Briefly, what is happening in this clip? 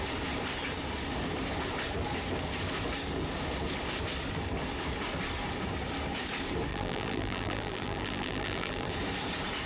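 Regional passenger railcar running at speed, heard from inside the coach: a steady loud rumble of wheels and running gear, with repeated clicks of the wheels passing over rail joints.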